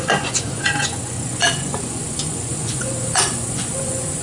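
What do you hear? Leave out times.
Chopsticks and a spoon clinking against a glass bowl and dishes: four sharp clinks, some with a short ring, spread over a steady low hum.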